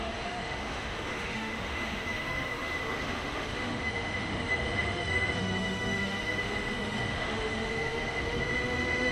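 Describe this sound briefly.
Class 377 Electrostar electric multiple unit accelerating past, its traction motors whining in a pitch that rises steadily, with a steady high tone and the rumble of wheels on rail beneath.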